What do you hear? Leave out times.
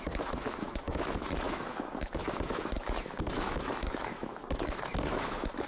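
A fireworks display fired from the ground: a rapid, unbroken string of launch thumps and bursting bangs and pops, shot after shot without a pause.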